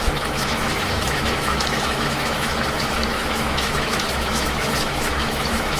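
Ginataang kamias (pork and kamias in coconut milk) simmering in a pan: a steady bubbling sizzle full of fine crackles as the sauce reduces.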